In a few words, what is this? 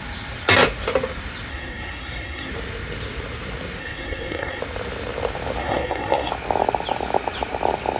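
pouring water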